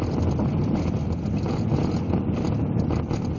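Cabin road noise of a 2009 Suzuki Vitara driving at speed on a rough gravel road: a steady low rumble of tyres and engine with a constant scatter of small ticks and rattles.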